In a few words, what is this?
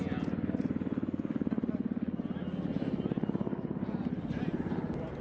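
engine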